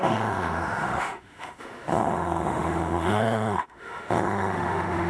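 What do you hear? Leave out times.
Rottweiler growling during rough play, in about four long, low growls with short breaks between them.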